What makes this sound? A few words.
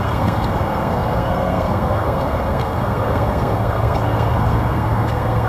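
songbird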